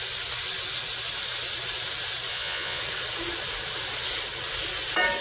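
Diced onion and celery sizzling in avocado oil in a stainless steel pan over low-medium heat: a steady, even frying hiss.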